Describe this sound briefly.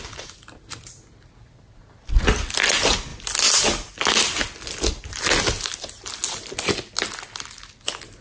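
Foam-bead slime being squeezed, folded and kneaded by hand: irregular crackling and crinkling pops as the beads and slime are worked, with a couple of short pauses.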